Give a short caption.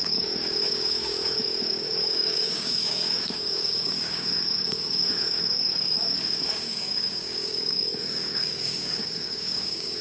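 Insects trilling in one steady high-pitched note, over a low background hum.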